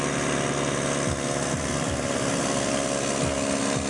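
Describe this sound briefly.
Old tractor's engine working hard under load as it drags a weight-transfer pulling sled, holding a steady note.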